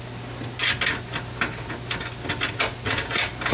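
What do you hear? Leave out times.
Small metal clicks and taps of a cable's ring terminal, washer and nut being handled and fitted onto an inverter's positive DC terminal.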